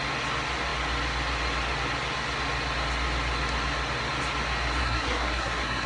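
Steady, unchanging low hum with a hiss over it: continuous background noise in the room.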